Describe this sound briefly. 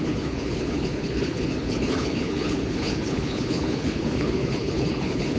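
Loaded freight wagons rolling past on the track: a steady low rumble of wheels on rail.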